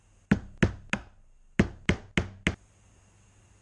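Seven sharp knocks, three and then after a short pause four more, about three a second.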